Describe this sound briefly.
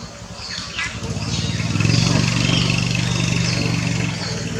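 Outdoor birdsong of short high chirps.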